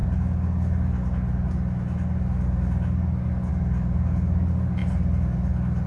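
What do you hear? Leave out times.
A steady low hum runs throughout.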